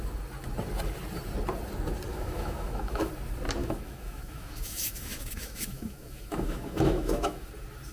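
Handling noise from the plastic lid of an ultrasonic jewelry cleaner being rubbed and lifted off, with a few light clicks, then one sharp clack about six and a half seconds in.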